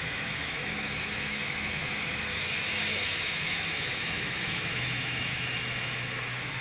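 Steady murmur of a crowd chattering, with low sustained tones that change pitch every second or two underneath.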